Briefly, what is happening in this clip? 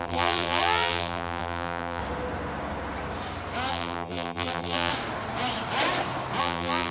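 Brushless electric motor of a Brontosaurus 4x4 RC monster truck whining up and down in pitch over and over as the truck accelerates and slows around the track. Short bursts of noise come in between.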